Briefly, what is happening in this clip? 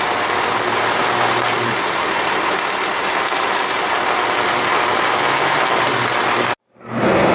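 Parked fire engine running, a loud, steady engine noise with an even hum.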